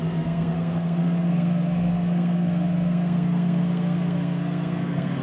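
Heavy truck engine running loudly and steadily, an even engine note with no revving, as trucks work to tow a sugarcane truck bogged in mud.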